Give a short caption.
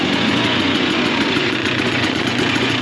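KTM XC 300 TBI two-stroke dirt bike engine revving up and down in short, uneven bursts of throttle at low speed.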